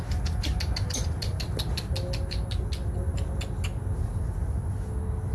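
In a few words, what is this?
monkey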